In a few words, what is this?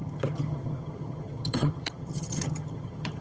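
kitchen utensils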